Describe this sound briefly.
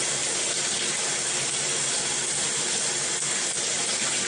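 Shower water running steadily in a tiled shower while hair is washed.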